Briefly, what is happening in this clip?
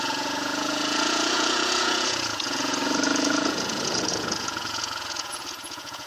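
Off-road motorcycle engine being ridden along a trail, its pitch rising and falling again and again as the throttle opens and closes, over a steady rushing noise and scattered rattles and clicks.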